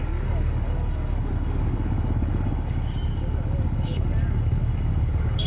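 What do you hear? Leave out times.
Road traffic with a motorcycle engine running close by, over a steady low rumble.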